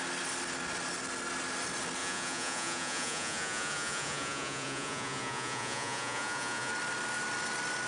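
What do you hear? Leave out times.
Snowmobile engine running steadily while under way.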